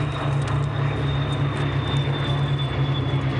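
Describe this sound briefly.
Piston engines of WWII propeller fighters. First a single fighter's engine in flight. After a cut comes a Spitfire's engine running steadily on the ground.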